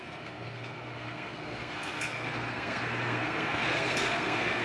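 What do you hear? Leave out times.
Freight train hauled by an electric locomotive passing close by.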